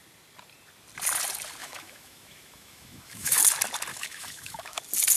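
A small hooked fish thrashing and splashing at the water's surface on a fishing line, in three bursts of splashing about one, three and a half and five seconds in, the middle one loudest.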